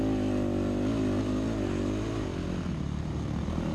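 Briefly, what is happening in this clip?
Yamaha 250F dirt bike's single-cylinder four-stroke engine under way, its note rising and falling continually as the throttle is worked over the rough trail.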